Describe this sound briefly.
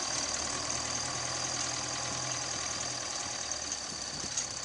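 Belarus MTZ-82 tractor's four-cylinder diesel engine running steadily as it pulls a spring-tine cultivator through the soil.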